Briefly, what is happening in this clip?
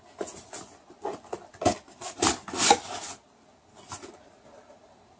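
A small cardboard mailer box being handled and its flap pried open.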